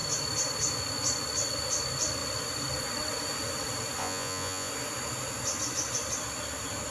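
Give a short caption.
Insects calling, cricket-like.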